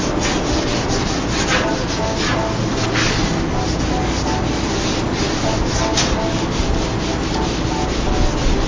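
A paper towel held in metal tongs wiped back and forth over a Blackstone griddle's hot steel top in repeated, irregular rubbing strokes. It is spreading peanut oil in a thin layer to season the griddle.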